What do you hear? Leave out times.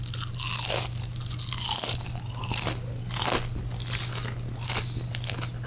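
Battered onion rings being bitten and chewed close to a microphone.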